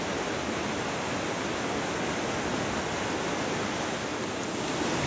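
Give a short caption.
Steady rushing of a fast river swollen with floodwater after heavy rain, churning over rapids.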